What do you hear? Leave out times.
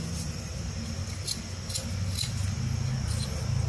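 Whittling knife slicing small chips from an Eastern white pine carving.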